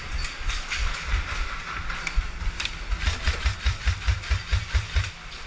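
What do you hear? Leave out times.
Rustling and clatter of worn gear and a rifle handled close to a body-mounted action camera.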